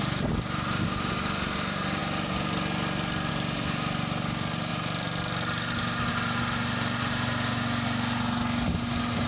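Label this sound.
paddle wheel boat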